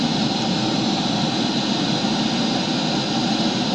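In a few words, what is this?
radio receiver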